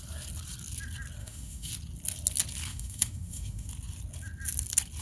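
Spinach leaves rustling and stems snapping as they are picked by hand, a string of sharp crackles and snaps.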